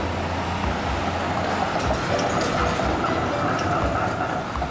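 Electric tram running on street track in city traffic, its steel wheels rolling on the rails with a few clicks and a thin wheel squeal in the middle seconds, over a steady low rumble.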